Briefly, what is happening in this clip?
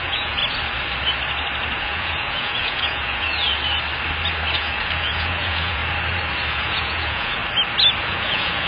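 Short, high bird chirps scattered over a steady hiss and a low hum.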